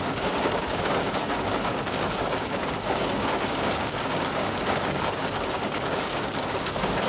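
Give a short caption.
Steady rain falling and pattering on window glass.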